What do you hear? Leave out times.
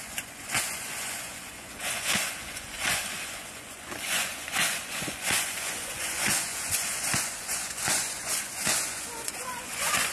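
Leafy cut branches rustling and swishing as they are handled and laid over a pit. A quieter pause follows.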